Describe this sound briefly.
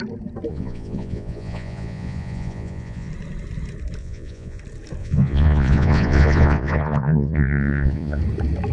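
Scuba diver's exhaled air bubbling out of the regulator and rising past the camera, heard underwater as long bursts of bubbling and gurgling with quieter gaps between breaths.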